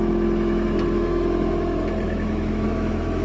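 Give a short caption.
A steady electrical hum.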